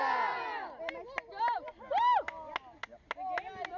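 A boys' youth soccer team shouting a huddle-break cheer together. About a second in, the shout gives way to scattered sharp hand claps and single voices calling out.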